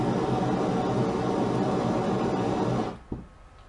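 Handheld gas torch burning with a steady, loud hiss for about three seconds, then shut off abruptly, followed by a single click. Its flame is bridging the furnace's flame rod to the pilot housing to simulate a pilot flame for the flame-proving test.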